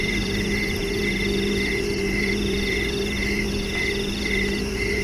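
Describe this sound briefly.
Night chorus of crickets and other insects: several steady pulsing trills at different pitches over a low drone.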